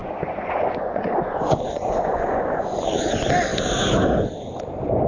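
Water sloshing and splashing against a GoPro at the surface while a surfer paddles, with low wind rumble on the microphone; a brighter fizzing splash runs from about three seconds in for a second and a half.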